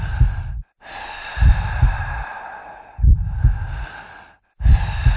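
Heavy, strained breathing with a low double thump, like a heartbeat, recurring about every second and a half. The sound cuts out briefly twice.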